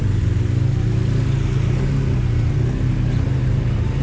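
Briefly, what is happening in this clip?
Side-by-side UTV engine running at low speed, its pitch rising and falling with the throttle as it crawls up a rocky creek bed.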